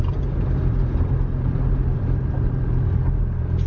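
Ute's engine running with tyre noise as it drives along a dirt track, heard from inside the cab: a steady low rumble.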